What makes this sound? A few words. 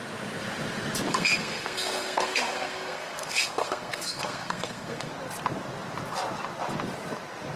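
tennis ball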